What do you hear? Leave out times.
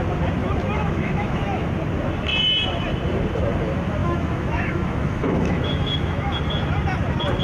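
Open-air ground ambience.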